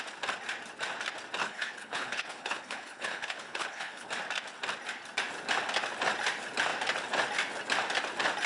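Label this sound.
power loom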